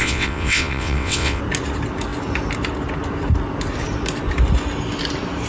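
Screwdriver working a small screw out of a round headlamp's mounting tab: scattered light metal clicks and scrapes, with a dull knock about three and a half seconds in and two softer knocks a second later.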